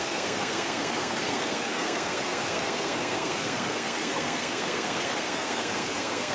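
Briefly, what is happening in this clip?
Waterfall rushing: a steady, unbroken hiss of falling water splashing onto rocks.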